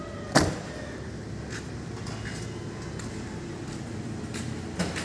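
A car's front door slammed shut, one sharp bang about half a second in, followed by a few faint clicks and a smaller thump near the end.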